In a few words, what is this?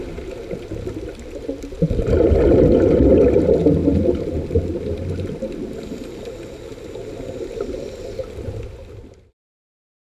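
underwater water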